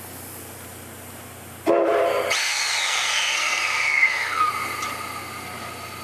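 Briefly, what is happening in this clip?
JNR Class C58 steam locomotive.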